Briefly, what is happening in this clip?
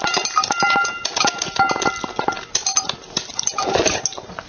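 Chopsticks clicking and scraping against a plate and a metal bowl while picking apart braised fish, with many short clinks, a few of which ring briefly. Chewing and mouth sounds of eating come in between.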